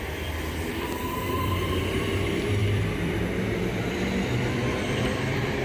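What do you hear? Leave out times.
Two coupled Class 323 electric multiple units drawing away along the platform. Their traction motors give a hum that rises in pitch as the train gathers speed, over a steady rumble of wheels on the rails.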